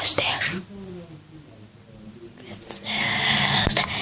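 A boy's whispering voice for about the first second, then quiet. From about three seconds in there is a hissing rustle of the phone being handled, with one sharp click near the end.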